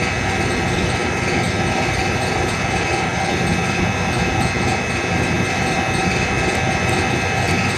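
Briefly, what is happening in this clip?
A steady mechanical hum: an even rumble with several constant tones layered over it, not changing in level.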